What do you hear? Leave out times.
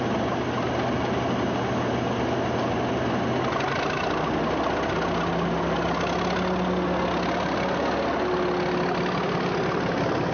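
English Electric Class 37 diesel locomotives pulling away under power.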